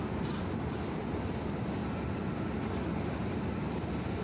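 Express train coaches rolling past along a platform: a steady rumble of wheels on the rails.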